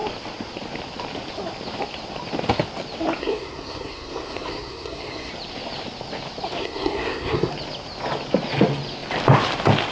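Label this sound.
chopping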